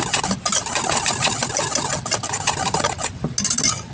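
Wire whisk stirring a dry flour and cornstarch breading in a stainless steel bowl: quick, irregular ticks and scrapes of the wires against the metal, with a denser flurry near the end.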